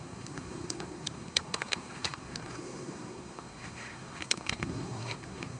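Deer crunching birdseed: irregular sharp clicks and crackles in two bursts, a couple of seconds in and again near five seconds.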